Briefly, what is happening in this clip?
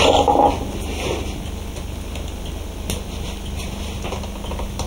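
Thin split-pine strips rustling and crackling in short bursts as they are pulled through the coils while a coiled pine basket is stitched.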